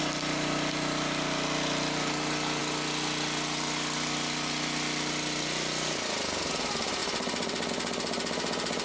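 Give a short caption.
A 10 HP Briggs & Stratton Intek single-cylinder engine runs steadily, driving the hydraulic pump of a log splitter as the ram pushes a log through the wedge.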